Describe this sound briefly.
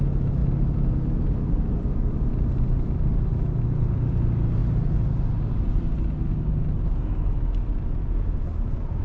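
Tow truck's engine running with road rumble heard while driving.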